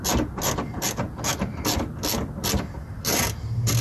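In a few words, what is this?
socket ratchet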